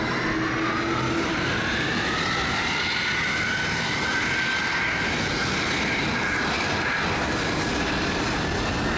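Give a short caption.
McDonnell Douglas MD-11F freighter's three jet engines running at low power.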